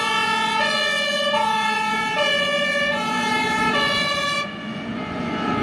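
German fire engine's two-tone siren (Martinshorn) alternating between a high and a low note about every three-quarters of a second. Engine and road noise swell near the end.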